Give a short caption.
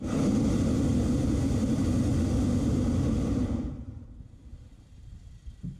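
Hot air balloon's propane burner firing.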